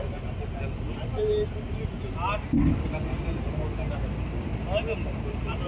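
Workers' voices calling and talking over a steady low rumble, with one loud thump a little before halfway through.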